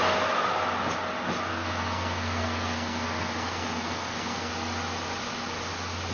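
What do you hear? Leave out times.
Passenger coaches of a steam-hauled train rolling past at low speed, with a few sharp wheel clicks.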